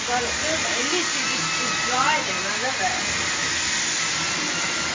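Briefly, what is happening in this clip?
Miele C3 Complete canister vacuum cleaner switched on.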